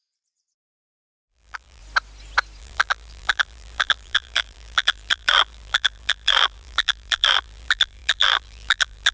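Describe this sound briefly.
Red-legged partridge calling.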